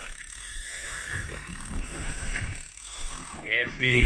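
Big-game trolling reel's ratchet clicking steadily on a heavy rod, with voices coming in near the end.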